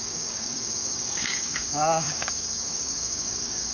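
Steady, high-pitched drone of a summer insect chorus, with a couple of brief clicks about one and a half seconds in.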